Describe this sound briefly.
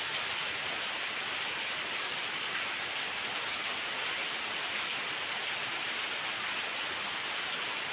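Heavy downpour: rain falling in a steady dense hiss, with water pouring off a roof edge onto the ground.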